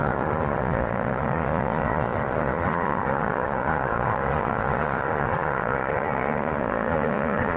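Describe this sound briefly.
Twin-engine jet airliner on landing approach with gear down, its engines running loud and steady as it comes in low.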